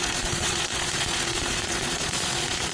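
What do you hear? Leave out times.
Flux-cored arc welding on carbon steel plate: the arc crackles steadily and without a break as the bead is run, throwing spatter.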